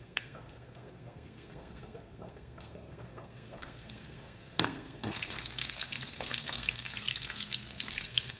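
Egg-battered hake fillets frying in shallow oil in a pan: a dense crackling sizzle that starts a little past halfway. Before it, a few light clicks of a fork in the plastic batter bowl.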